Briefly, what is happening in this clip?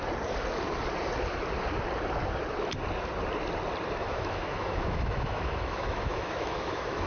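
Water rushing over a small concrete spillway weir, a steady wash of falling water.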